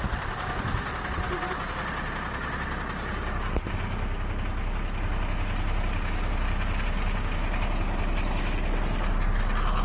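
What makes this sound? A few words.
truck engine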